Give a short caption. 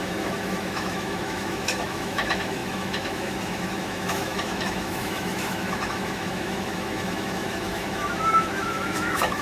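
Kitchen utensils clinking and tapping on a pan and dishes now and then, over a steady background hum.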